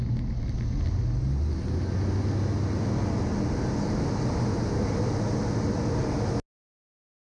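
Light aircraft's engine and propeller droning inside the cockpit, with rushing airflow, during a stall recovery. The engine note shifts about a second in and the air noise grows brighter as the nose drops and speed builds. The sound cuts off abruptly near the end.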